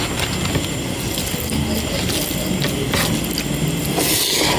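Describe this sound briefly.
Fingers mixing rice with pork curry on a plate: faint soft squishes and small clicks.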